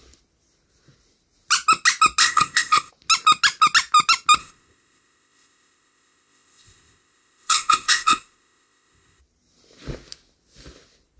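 Squeaker in a small blue plush toy squeezed over and over: three runs of quick squeaks, about seven a second, the last run short. Faint handling rustles near the end.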